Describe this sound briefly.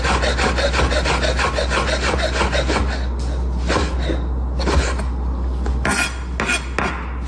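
Kitchen knife chopping mushrooms on a wooden cutting board.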